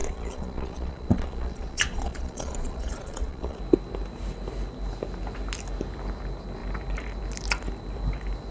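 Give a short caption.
A person chewing and biting food up close, with irregular sharp crunches and wet clicks scattered throughout. A faint steady high-pitched whine runs underneath.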